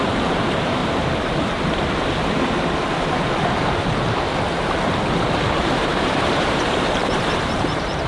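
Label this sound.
waves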